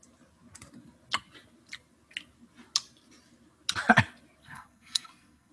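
Metal spoon clicking and scraping in a small bowl of truffle-mushroom sauce: a scattering of faint, light clicks, with a closer run of scrapes and clicks about four seconds in.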